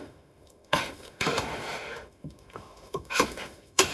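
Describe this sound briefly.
Metal spoon stirring thick apple pie filling in a Teflon-coated pot, scraping the bottom of the pan in a series of strokes with sharp clicks of spoon against pot.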